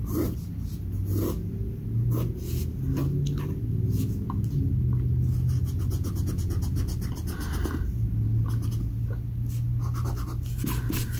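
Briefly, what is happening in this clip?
Pencil scratching on drawing paper in short, irregular strokes, with an eraser rubbing the paper part of the time. A faint, steady low hum runs underneath.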